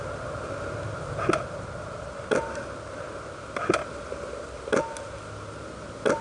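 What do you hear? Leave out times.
Sharp snaps of airsoft guns firing.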